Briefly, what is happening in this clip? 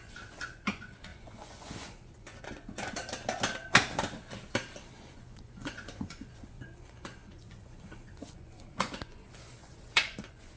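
Steel tire irons clinking and knocking against a dirt bike wheel rim as the tire bead is levered back on over the rim lock.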